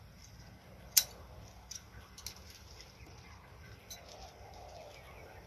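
Near quiet with a few faint, sharp snips as crown daisy (tần ô) stems are cut, the loudest about half a second in.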